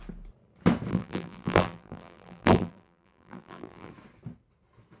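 Cardboard shipping box being torn open by hand: three loud ripping sounds about a second apart, then quieter rustling as the flaps are pulled back.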